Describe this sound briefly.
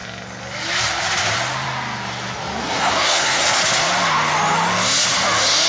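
Two drift cars, a BMW E46 and a Nissan 200SX, sliding in tandem: engines revving up and down as the drivers work the throttle, with tyres skidding.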